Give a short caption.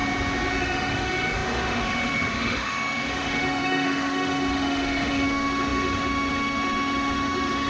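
Steady machinery hum and whine with several fixed tones, as from a running motor or fan.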